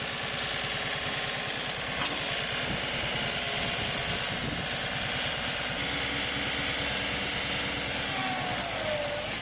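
John Deere 3520 compact tractor's diesel engine running steadily, with a short falling whine about eight and a half seconds in; the sound fades out near the end.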